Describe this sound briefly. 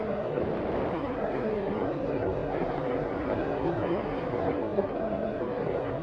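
Wind rushing hard over the microphone: a loud, continuous rush that dips briefly a few times and swells again.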